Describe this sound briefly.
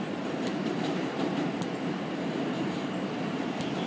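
R160 subway train running through a tunnel, heard from inside the car.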